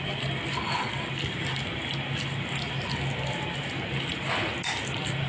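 Fork stirring spiced raw chicken pieces in a glass bowl: soft, wet mixing sounds, with one sharp clink of the fork against the glass bowl near the end.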